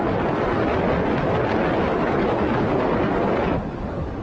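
Steady rushing noise of a bicycle ride picked up by a head-mounted action camera: wind over the microphone mixed with tyre and trail noise. It drops abruptly in level about three and a half seconds in.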